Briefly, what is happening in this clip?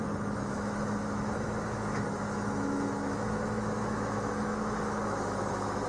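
John Deere 6310 tractor's 4.5-litre four-cylinder diesel engine idling steadily.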